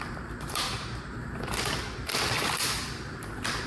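Kitchen handling noises as smoothie ingredients and containers are picked up and set down: a few separate clicks and knocks, the loudest a brief clatter a little past halfway.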